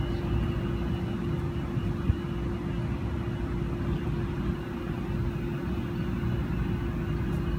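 Steady outdoor background rumble with a constant low hum, with no single source standing out.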